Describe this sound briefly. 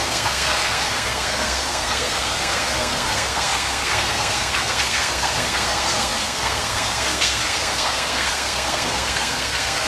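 Steady rush of falling water, a waterfall ambience: an even hiss with occasional faint splashes.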